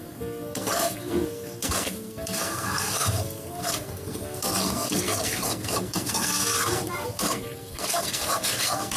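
Slotted metal spatula stirring and scraping eggs and onions around a metal kadai, with repeated scrapes and clinks of metal on metal over the sizzle of the eggs frying in oil.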